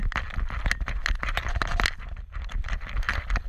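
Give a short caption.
Metal dog tags and a leash clip jingling and clicking rapidly on the collar of a trotting small dog, with rattling from a camera harness on its back. Steady road traffic noise runs underneath.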